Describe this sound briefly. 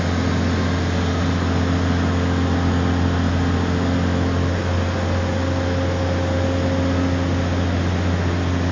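Engine of a 52 m truck-mounted concrete pump running steadily with a low hum, driving the hydraulics that unfold the boom.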